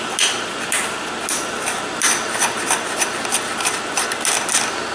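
Light, sharp metallic clicks from fingers threading and snugging the cone and locknut on the axle of a Shimano coaster brake hub, about a dozen in all, spaced out at first and coming quicker after about two seconds.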